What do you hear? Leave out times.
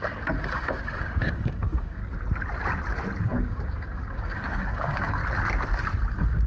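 Knocks and thumps of a large tuna being gaffed and hauled aboard a fishing boat, over a steady noise of wind and water.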